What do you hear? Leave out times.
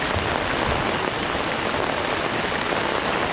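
Heavy typhoon rain falling steadily, an even hiss.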